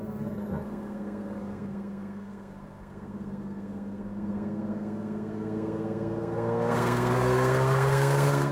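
Straight-piped Nissan 370Z's 3.7-litre V6, heard from inside the cabin with the windows down, running steadily and then accelerating hard from about three and a half seconds in, its pitch climbing into a loud rasp. The rasp cuts off sharply near the end, and the engine settles back to a steady drone.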